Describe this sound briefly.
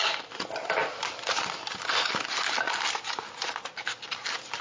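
Shiny wrappers of Fleer Retro hockey card packs crinkling and rustling as the packs are pulled out of a cardboard display box and stacked, in uneven bursts with many small clicks and taps.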